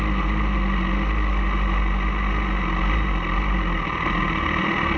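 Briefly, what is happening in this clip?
Sport motorcycle engines idling steadily on a race grid, heard through an onboard camera, with a strong low hum and an even engine drone.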